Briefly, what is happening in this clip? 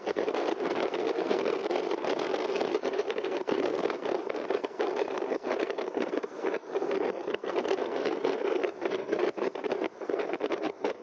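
Steady driving noise of a car on a country road, engine and tyres on tarmac, with a constant rough flutter.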